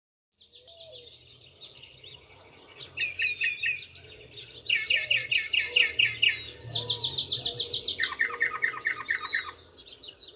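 Birds singing: several different songs of chirps and fast runs of repeated notes, starting about half a second in and dying away near the end.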